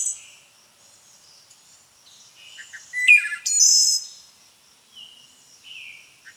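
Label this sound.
bird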